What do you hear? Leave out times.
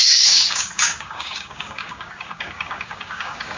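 A young macaque eating a ripe mango.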